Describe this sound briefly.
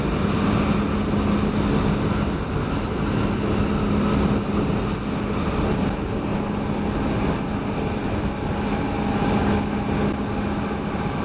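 Cabin noise inside an X10 electric multiple unit running at speed on the commuter line: a steady rumble with a constant low hum.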